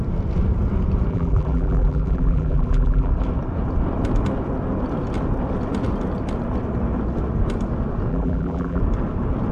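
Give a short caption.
Fat-tire e-bike riding over bumpy brick and paving stones: a steady rolling rumble and hum, with frequent sharp clicks and rattles as it jolts over the uneven surface.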